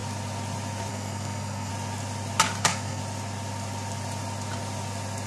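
Steady low mechanical hum in a kitchen, with two sharp clinks just after two and a half seconds in, a utensil knocking on the pan as the spices fry.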